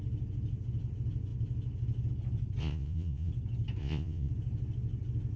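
An engine running steadily with a low, even hum. Two short clicks come about three and four seconds in.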